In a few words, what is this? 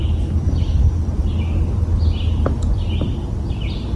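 bird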